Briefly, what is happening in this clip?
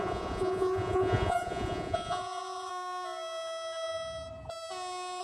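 Train locomotive horns blasting again and again, two-tone horns stepping between a higher and a lower note, from several trains in turn.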